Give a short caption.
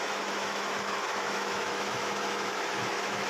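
Car engine idling steadily, freshly rebuilt with a replacement cylinder head, with the electric radiator cooling fans blowing: a steady rushing whir over the engine's low pulsing hum. The auxiliary radiator fan runs on a temporary wire tapped straight to the battery.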